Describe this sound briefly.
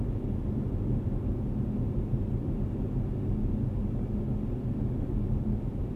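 Car cruising at highway speed, heard from inside the cabin: a steady low rumble of tyre, road and engine noise with a faint steady hum.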